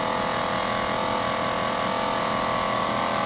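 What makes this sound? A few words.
vacuum sealer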